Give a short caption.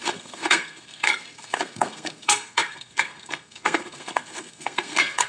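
A screwdriver backing out the screws of an electric water heater's lower access cover.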